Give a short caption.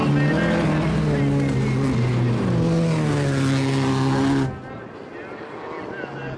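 Bilcross race cars lapping the track, their engines revving up and dropping back as the drivers shift and lift for corners, more than one engine heard at once.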